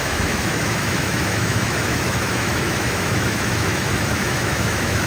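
Steady rush of water pouring down a waterfall: an even, unbroken hiss.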